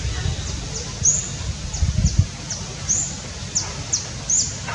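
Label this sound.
bird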